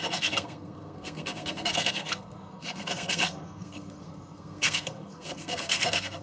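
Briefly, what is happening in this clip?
Kitchen knife cutting raw pork on a wooden chopping board.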